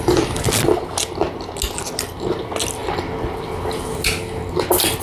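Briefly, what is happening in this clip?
Close-up eating sounds: biting and chewing crisp slices of sour green mango, with sharp crunches and wet mouth sounds.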